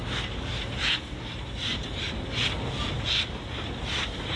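LMS Royal Scot class 46100's three-cylinder steam engine working slowly, giving short puffs of steam about twice a second over a low rumble. Wind buffets the microphone throughout.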